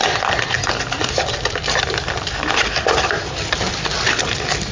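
Small cardboard box being handled by fingers and its end flap pried open: irregular light scrapes, taps and clicks of cardboard.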